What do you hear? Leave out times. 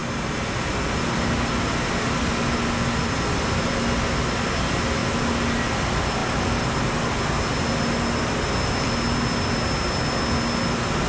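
Steady machine-shop din from a robot-loaded CNC lathe and the machines around it: a continuous mechanical hum with thin steady whining tones and a low tone pulsing on and off in a regular rhythm.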